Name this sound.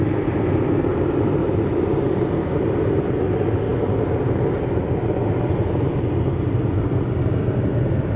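jet engine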